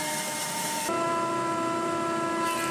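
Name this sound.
woodworking machines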